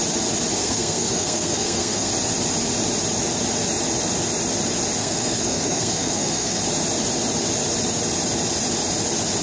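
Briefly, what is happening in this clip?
Steady hiss of compressed air driving the solid-state CPMAS probe's magic-angle-spinning rotor, with an even high-pitched whine over it.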